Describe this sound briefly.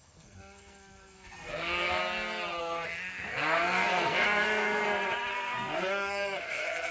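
Several sheep bleating at once, their calls overlapping, in three bouts with short lulls between.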